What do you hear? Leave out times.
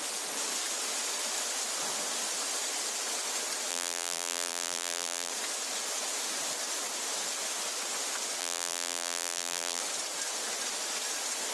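Heavy rain pouring onto flooded paving, a steady dense hiss of water that does not let up.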